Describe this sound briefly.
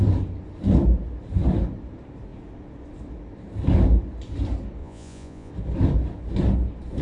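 A cloth rubbing over carved wooden lattice panels in quick, uneven strokes, with wooden knocks and rattles as the panels are pressed, broken by a couple of short pauses.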